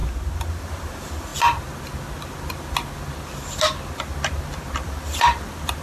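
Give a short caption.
Sharp metallic clicks and fainter ticks from the slide levers of a Glissando flute headjoint being worked by hand, about five louder clicks spaced irregularly. The uneven clicking goes with the slides sticking and moving unevenly when the headjoint is warm.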